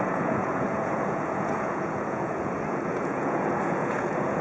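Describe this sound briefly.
Jet engine noise of a Boeing 777-300ER's two GE90 turbofans at climb power, heard from the ground as a steady rumbling hiss that slowly fades as the airliner draws away.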